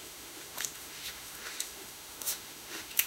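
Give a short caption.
Close-up mouth sounds of eating rice and pork curry by hand: chewing and wet smacking.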